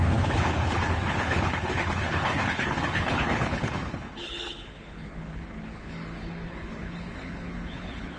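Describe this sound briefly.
A WDG4 (EMD GT46MAC) diesel-electric locomotive, with its turbocharged two-stroke engine, approaching and passing at speed with a passenger train.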